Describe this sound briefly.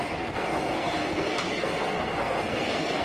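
Freight train hauled by a JR Freight EF66 electric locomotive passing close by, the container wagons' wheels clattering rhythmically over the rail joints, while a level-crossing alarm bell rings steadily.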